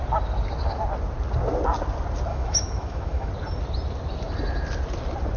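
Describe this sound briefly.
Steady low hum with a few faint, short chirps and calls scattered over it.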